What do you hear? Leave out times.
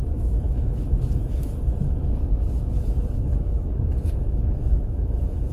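Low, steady rumble of a car creeping along slowly, heard from inside the car, with a few faint clicks and taps.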